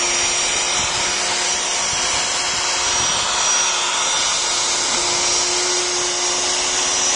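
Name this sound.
router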